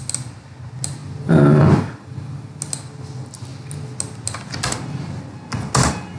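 Computer keyboard and mouse clicks: a dozen or so scattered sharp taps as a number is typed into a field, the loudest about five and a half seconds in. A short wordless vocal sound comes about a second in, over a faint steady low hum.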